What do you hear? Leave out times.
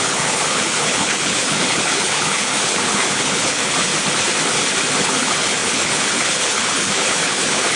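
Waterfall: falling water making a steady, even rush that does not change.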